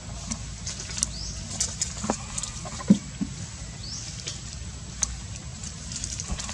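Outdoor ambience around macaques on leaf-littered ground: scattered sharp ticks and rustles, a few short high rising chirps, and one louder short low sound about two and a half seconds in.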